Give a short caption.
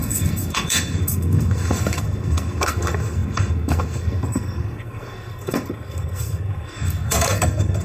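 Glassware and metal bar tools clinking and clattering as they are handled and set down, in irregular knocks.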